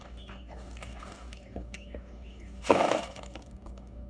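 Pool skimmer basket emptied into a plastic trash can: a short splashing clatter of wet leaves and water about three seconds in.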